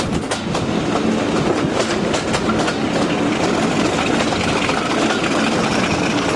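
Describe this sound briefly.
Class 37/9 diesel locomotive 37906.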